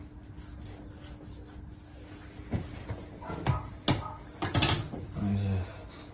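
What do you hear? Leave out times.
A butcher's knife slicing through beef steaks on a wooden chopping board.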